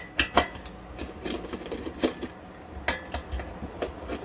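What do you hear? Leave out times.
Irregular metallic clicks, taps and clinks of a screwdriver and hands working on a frequency counter's sheet-metal chassis while removing its mains transformer.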